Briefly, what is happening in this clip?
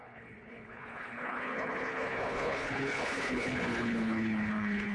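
Three hillclimb race cars in turn, each engine revving hard as it accelerates up the road past the microphone.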